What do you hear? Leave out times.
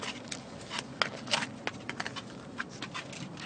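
Steady road rumble inside a moving car.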